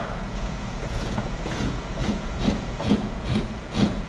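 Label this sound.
fleshing knife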